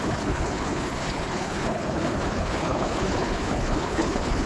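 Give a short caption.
Shallow rocky river flowing over stones and riffles: a steady rush of water.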